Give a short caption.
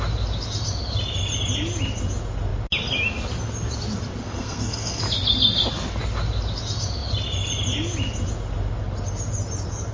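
Outdoor ambience with birds calling.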